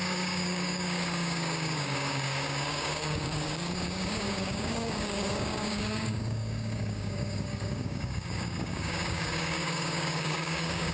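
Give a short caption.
FPV aircraft's electric motors and propellers buzzing loudly, heard from the onboard camera, the pitch shifting up and down with the throttle.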